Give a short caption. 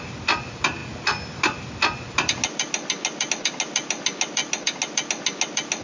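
A clock ticking.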